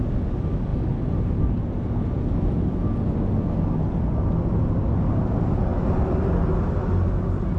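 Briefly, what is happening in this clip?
Steady city street traffic noise heard from a moving bicycle, with wind rumbling on the microphone.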